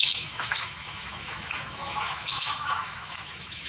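Macaques eating fruit: a string of short, wet clicks and smacks of biting and chewing, the loudest cluster in the first half second and another a little past halfway.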